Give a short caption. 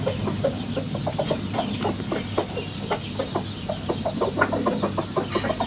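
Chickens clucking in the background.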